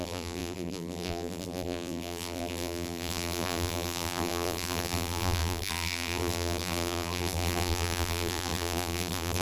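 A loft full of racing pigeons cooing, with a sharp tap about five and a half seconds in.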